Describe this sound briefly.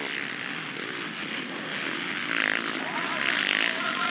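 Several motocross bikes racing on a dirt track, their engines revving up and down as riders accelerate past and back off, with pitch rising and falling repeatedly.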